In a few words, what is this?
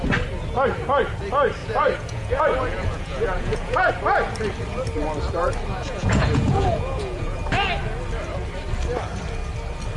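shouting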